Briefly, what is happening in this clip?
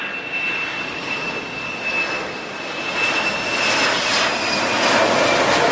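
Boeing 737-400 freighter's CFM56-3 turbofans on final approach, passing by. A high fan whine slides slowly down in pitch as the jet goes past.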